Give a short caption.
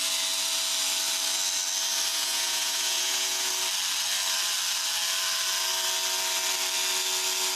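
Corded electric jigsaw running steadily as its blade cuts a curve through a plywood sheet, a mix of motor whine and blade rasp.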